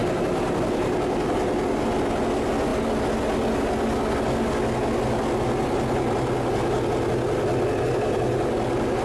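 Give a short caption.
Caterpillar D8K crawler dozer's diesel engine running steadily at an even speed, heard from the operator's cab.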